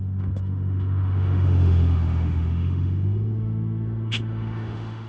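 A motor vehicle going by on a highway: engine hum and tyre noise swell to a peak about one and a half seconds in, then ease into a steadier engine drone. Two sharp clicks sound near the end, and the sound cuts off abruptly.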